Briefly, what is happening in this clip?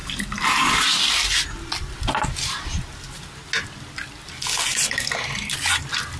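Boiled corn cobs and a metal pot being handled: scattered sharp clicks and knocks.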